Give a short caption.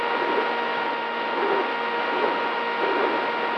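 Brushless motor and propeller of a small FPV flying wing running at steady throttle, heard from the onboard camera: a constant whine of several even tones over a rush of airflow noise.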